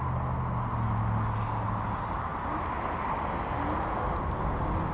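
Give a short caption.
Electric bike on the move: a low steady hum.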